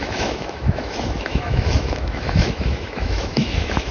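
Footsteps through moss and low shrubby forest undergrowth: irregular soft thuds, with leaves and twigs rustling against the legs.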